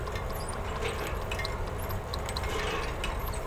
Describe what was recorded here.
Art sonor. Sound art. Arte Sonoro.